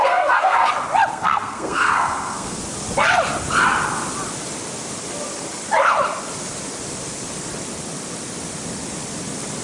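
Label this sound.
chimpanzee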